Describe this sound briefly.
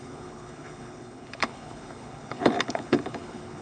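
A few scattered light clicks and knocks over a faint steady hum.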